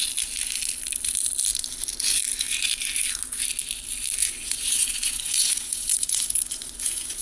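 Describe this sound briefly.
A dried, silver-painted carnation being crushed in the hand and its brittle petals torn apart: dense, crisp crackling and crinkling with sharp snaps scattered throughout.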